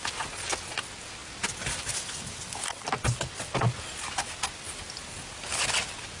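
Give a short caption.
Scattered light taps and clicks from handling a small electric crepe pan and a plate as thin egg crepes are lifted off and laid down.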